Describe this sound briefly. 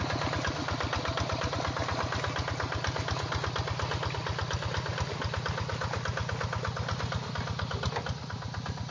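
Single-cylinder diesel engine of a two-wheel hand tractor running steadily under load as it pulls its cage wheels through paddy mud.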